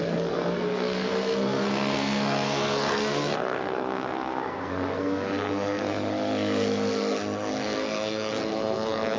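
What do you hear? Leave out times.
Several vintage DKW two-stroke racing motorcycles passing one after another at speed, their engine notes overlapping and sweeping up and down as they come by.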